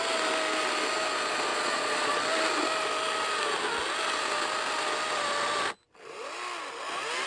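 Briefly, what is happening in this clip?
Echo DCS-5000 56V battery chainsaw's electric motor whining at a steady pitch as the chain cuts through a log, the pitch wavering slightly under load.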